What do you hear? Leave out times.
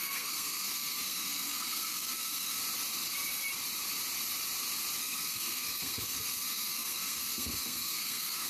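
Large vertical band saw running and cutting timber as a slab is fed through, a loud, steady high-pitched hiss.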